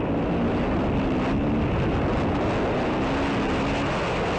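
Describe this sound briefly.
KTM 350 EXC-F's single-cylinder four-stroke engine running under throttle on the move, heavily buffeted by wind on the microphone.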